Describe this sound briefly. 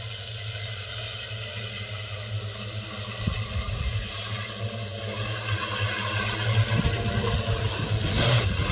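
Multirotor agricultural spray drone flying low over the crop.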